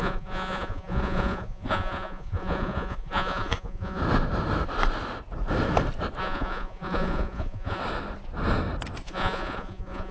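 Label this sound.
breathing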